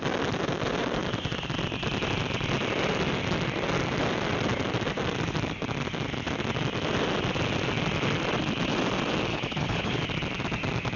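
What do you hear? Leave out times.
Fireworks finale barrage: shells launching and bursting so fast that they run together into one dense, crackling rumble.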